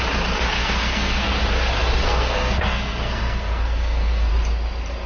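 Steady low rumble of motor traffic on a city street, with one short click about two and a half seconds in.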